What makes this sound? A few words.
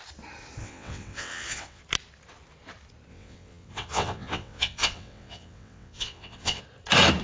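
impact driver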